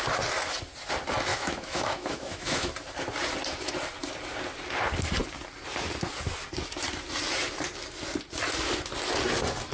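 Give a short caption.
Crinkling and rustling of a large diamond painting canvas, plastic film over its adhesive, being handled and rolled the wrong way to flatten it, with scattered light taps and clicks throughout.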